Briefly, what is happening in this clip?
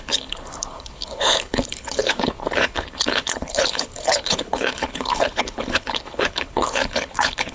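Close-miked eating sounds of enoki mushrooms in spicy red sauce: a dense, uneven run of wet clicks from chewing, with slurping as the strands are drawn in.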